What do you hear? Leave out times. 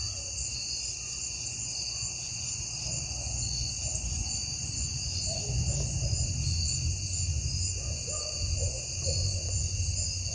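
Crickets chirping steadily in a continuous evening chorus.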